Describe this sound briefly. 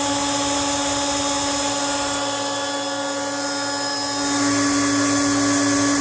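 The spindle of a 5.0 Robotics Model 8 CNC router milling 20 mm C250 aluminium plate with an end mill: a steady high whine mixed with cutting noise.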